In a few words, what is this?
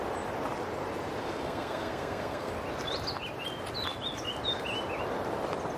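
bird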